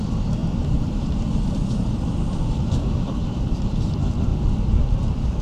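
City street ambience: a steady low rumble of road traffic, with a few faint ticks.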